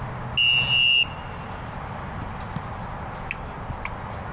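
Referee's whistle, one short shrill blast of about half a second, signalling the kickoff.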